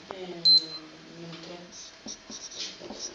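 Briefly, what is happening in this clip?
Felt-tip marker writing on a whiteboard.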